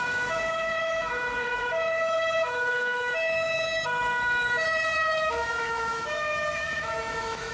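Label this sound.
police siren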